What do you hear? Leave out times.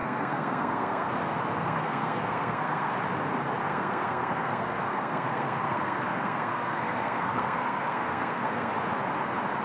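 Steady freeway traffic noise: a constant, even rush of passing cars and trucks with no single vehicle standing out.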